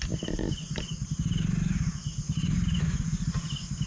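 Low, uneven rumble of a fast-flowing, flood-swollen muddy stream, with an insect chirping in short, evenly repeated high pulses.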